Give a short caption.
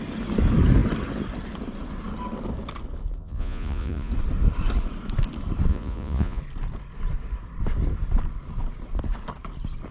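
Brushless-powered 1/10-scale RC truck running over a dirt and gravel trail: electric motor and gear whine coming and going with the throttle, and the tyres crunching and clicking over gravel and leaves. The rebuilt rear diff is driving with no slipping or grinding.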